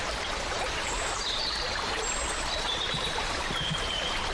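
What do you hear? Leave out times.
Steady rush of running water, like a stream, with short high bird chirps scattered throughout.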